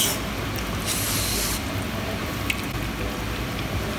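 Steady low mechanical hum, with two short breathy hisses near the start and about a second in, a person huffing air over a mouthful of food that is too hot.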